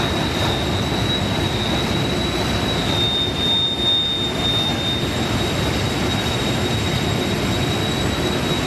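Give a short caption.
Continuous loud noise of a steel rolling mill line fed by a billet induction heating furnace.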